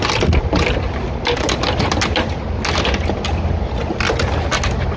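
Swing-set chains clinking and rattling in irregular clicks as the swing moves back and forth, over a low steady rumble.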